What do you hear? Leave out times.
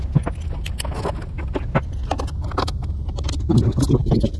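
Scattered small clicks and light knocks of hand tools and parts being handled in a car's engine bay, with some rustling, irregular and never settling into a rhythm.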